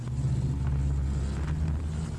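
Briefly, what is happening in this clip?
Motorcycle engine running steadily on the move, a continuous low rumble, with wind noise on the microphone.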